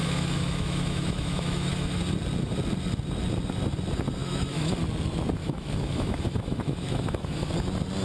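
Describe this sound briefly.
Quadcopter's electric motors and propellers spinning.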